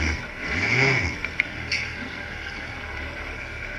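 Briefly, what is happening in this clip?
Car engine and road noise heard from inside the cabin while driving: a steady hum.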